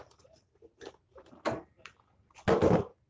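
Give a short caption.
Plastic and cardboard toy packaging being handled.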